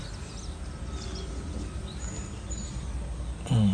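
Morning outdoor ambience: faint bird chirps over a steady low rumble. A brief voice sound near the end.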